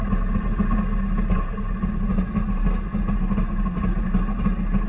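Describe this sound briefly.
A 2003 Big Dog Bulldog chopper's S&S V-twin engine running steadily as the bike cruises along a road, heard close up from a handlebar-mounted camera.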